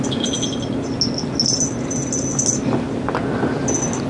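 Small bell inside a pink toy mouse on a string jingling faintly, on and off, as the toy is jerked about, loudest around the middle.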